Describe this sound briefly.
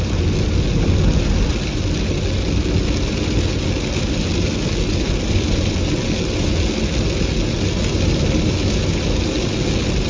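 A car being driven at road speed, a steady low rumble of road and driving noise.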